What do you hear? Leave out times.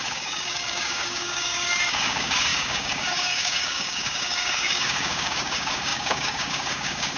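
Homemade band sawmill ripping a plank of johar wood, with the band blade cutting through the board and the stationary engine that drives it running steadily underneath.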